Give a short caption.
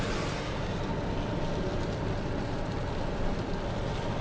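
Car cabin noise while driving on a rain-soaked road.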